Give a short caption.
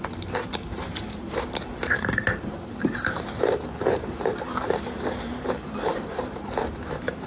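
Close-up biting and chewing of wet chalk: irregular crunchy clicks as the soft chalk breaks, with wet mouth and lip sounds between bites.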